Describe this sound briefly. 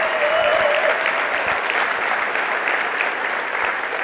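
Audience applauding.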